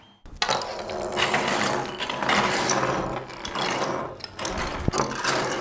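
Creality Ender 3 3D printer running, its motors and moving carriage making a busy mechanical whirring rattle that swells and dips in quick irregular stretches. It starts abruptly about two-thirds of half a second in.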